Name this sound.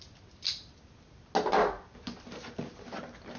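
mailer bag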